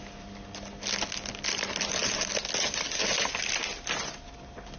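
Paper and plastic packaging crinkling as it is handled and turned over, in irregular bursts that start about a second in and die down near the end.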